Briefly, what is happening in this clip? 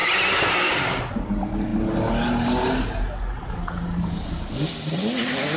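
Turbocharged BMW E46 M3 straight-six revving hard with rapid exhaust popping from the two-step launch limiter.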